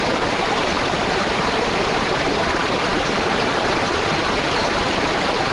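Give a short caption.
Steady, even hiss of an amplified audio recording's background noise.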